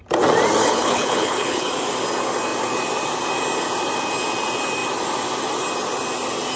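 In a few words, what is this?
leaf blower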